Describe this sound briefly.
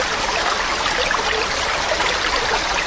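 A faint, steady wash of running water, like a small stream, with no birdsong.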